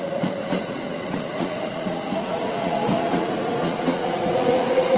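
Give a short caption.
JR West 681-series electric limited express accelerating away from a station: its traction motors whine in several tones that climb slowly in pitch, with wheels clicking over rail joints.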